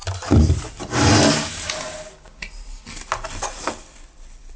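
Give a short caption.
Plastic LEGO bricks and Technic parts clicking, rattling and rubbing as they are handled and pressed together by hand.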